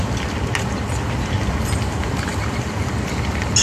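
Steady low rumble of wind or outdoor background noise on the microphone, with a sharp click about three-quarters of a second in and a brief high chirp near the end.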